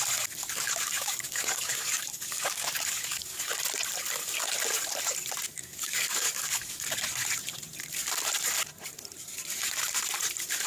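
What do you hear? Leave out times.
Clumps of dry, gritty sand crumbled by hand into a basin of water: an uneven crunching and a hiss of fine grit pouring and splashing into the water, sped up to 1.5x.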